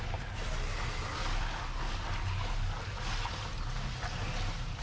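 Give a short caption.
Crushed ice rattling and crunching as hands shift yellowfin tuna around in a boat's fish box, irregular and scratchy, over the steady low hum of the boat's outboard engines running.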